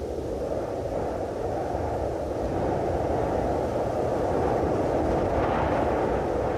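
Cinematic sound-design rumble for a logo reveal: a deep, noisy swell that builds slowly, peaks with a brief brighter rush about five and a half seconds in, then eases off near the end.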